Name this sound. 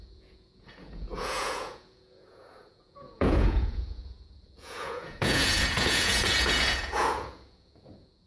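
barbell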